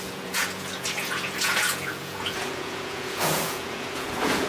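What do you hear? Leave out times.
Scattered sharp knocks of handling work.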